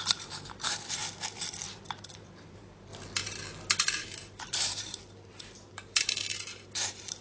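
Small pebbles of top dressing scooped with a wooden spoon from a ceramic pot and poured into a ceramic teacup around succulent cuttings, rattling and scraping in a series of short bursts.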